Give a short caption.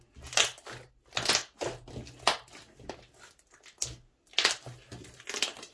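Thick, glossy slime being squeezed, folded and stretched by hand, giving wet crackling pops and squelches as air pockets burst.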